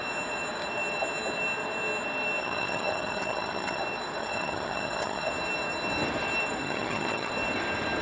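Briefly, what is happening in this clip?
Electric trains approaching a station platform: a steady running noise with several steady high whining tones.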